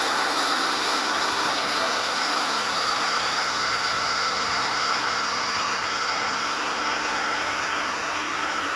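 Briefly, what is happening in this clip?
Diesel engine sound of an H0 model V60 shunting locomotive, played by its LokSound 5 sound decoder through the model's small speaker.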